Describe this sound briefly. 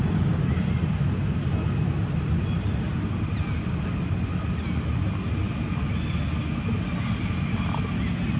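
Outdoor ambience: a steady low rumble.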